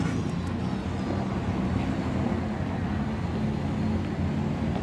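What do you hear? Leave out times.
ATV engine running as the tracked quad drives on pavement. The engine speed rises and falls.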